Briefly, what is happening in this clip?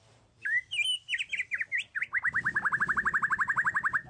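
White-rumped shama (Bornean murai batu) singing: repeated runs of three or four clear, down-slurred whistles.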